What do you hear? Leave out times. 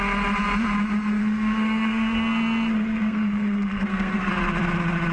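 Onboard sound of a laydown road-racing kart's engine running hard.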